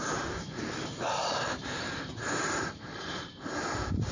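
A person breathing hard and fast close to the microphone, out of breath from climbing a long, steep flight of stairs, with about one breath a second. A low thump comes near the end.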